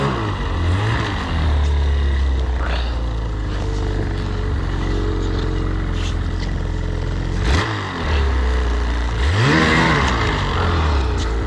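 Snowmobile engine idling steadily, revved up and back down in short blips: a couple near the start, then again about two-thirds of the way through.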